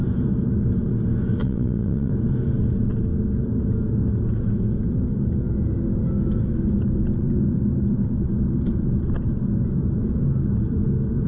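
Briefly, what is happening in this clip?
Steady low rumble of a car driving, engine and tyre noise heard from inside the cabin, with a faint engine hum.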